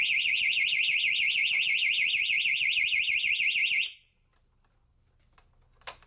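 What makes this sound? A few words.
alarm siren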